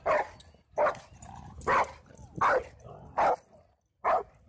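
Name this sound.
dog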